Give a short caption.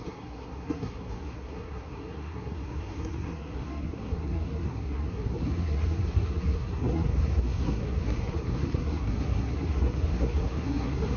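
Train No. 51 running along the track with a steady rumble.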